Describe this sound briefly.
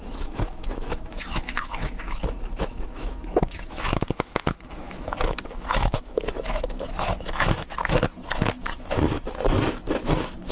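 A person biting and chewing pieces of ice close to a clip-on microphone: continual loud crunching and crackling as the ice breaks between the teeth.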